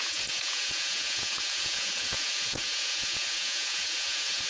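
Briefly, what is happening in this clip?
Plastic Lego bricks being handled and pressed together: scattered light clicks, a dozen or so, over a steady high hiss.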